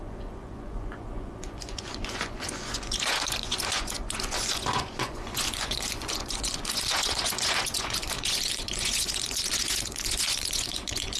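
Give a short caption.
Clear plastic blister trays of Smarties being handled and flexed, with candies pressed out through the foil backing: many small irregular crackles, clicks and rustles of plastic and foil. It opens with the fading end of a chime.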